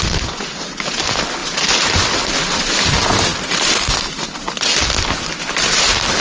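Footsteps crunching and rustling through dry autumn leaves and low brush at a steady walking pace, about one step a second.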